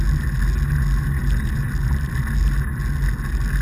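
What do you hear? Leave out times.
Fat bike riding on a packed-snow path: a steady low rumble of the wide tyres rolling over the snow, mixed with wind noise on the microphone.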